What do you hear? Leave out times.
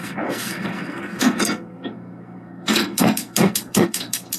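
Metal spatula clicking, tapping and scraping against the gas stove's pan supports and a frying pan as a chapati is turned and lifted over the open flame, in irregular clusters of sharp clatters. A steady low hum runs underneath.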